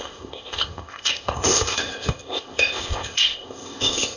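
Close-up eating sounds: a metal fork clicking and scraping against a ceramic salad dish, with crunching and chewing of fresh cucumber salad. There are several sharp clicks and crunches, a few each second or so.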